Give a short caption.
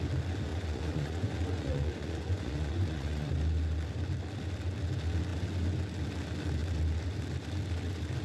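Steady low rumble of a car's engine and tyres on a wet highway, heard from inside the cabin.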